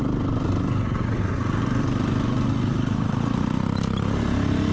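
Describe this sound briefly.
Dirt bike engine running under way on a rocky trail, heard from on board, its revs rising and falling with the throttle.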